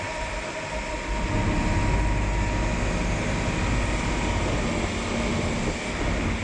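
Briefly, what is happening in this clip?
Heavy off-road tour vehicle driving up a gravel track of volcanic sand: a steady low engine rumble with tyre and road noise, heard from on board.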